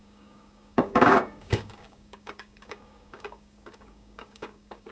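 Softened butter being put into a mixing bowl with a utensil: a sharp clink about a second in, a short loud scrape, another clink, then a run of light taps and clicks against the bowl.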